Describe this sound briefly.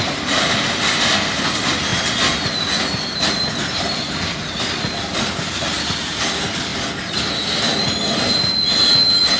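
Covered goods wagons of a freight train rolling past, their wheels clicking over the rail joints.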